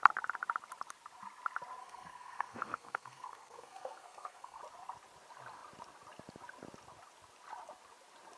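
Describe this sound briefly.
A snorkeller plunging into the sea.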